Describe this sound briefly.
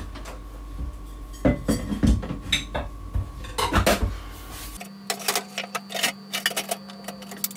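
Scattered light clinks and knocks of bowls and glasses being lifted from a dish rack and set down.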